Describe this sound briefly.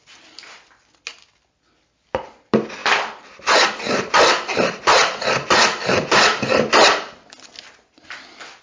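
A hand tool scraping across a wooden board in short, scratchy strokes.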